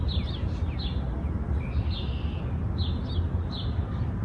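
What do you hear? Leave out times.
A small songbird chirping repeatedly.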